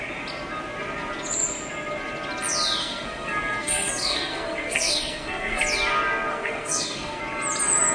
Alghero Sassari, Italy - Early Morning, Room 207
Recorded out the window of room 207 at the Hotel San Francesco.
8 August 2005